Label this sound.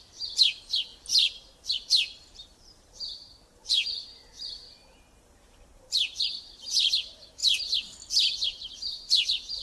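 bird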